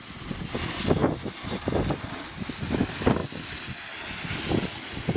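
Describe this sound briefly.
A rushing, scraping noise of skis sliding over snow, with wind on the microphone.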